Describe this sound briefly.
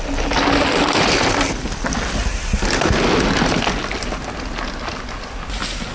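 Mountain bikes racing past on a dry, loose dirt trail: four swells of tyres skidding and scrabbling through dirt as riders pass close by.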